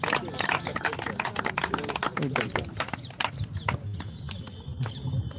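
A group of people clapping, quick irregular claps that thin out and stop about four seconds in.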